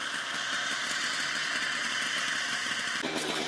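Snowmobile engine running as the machine comes along the ice; about three seconds in, the sound changes abruptly to a snowmobile engine idling close by. A sharp click comes near the end.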